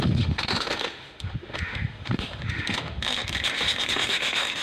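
A hand strapping tool clicking and rattling as it is worked to tighten a strap around a cardboard fruit carton, with sharp knocks against the box.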